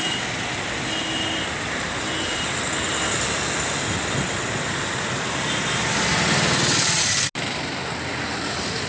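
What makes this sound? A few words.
traffic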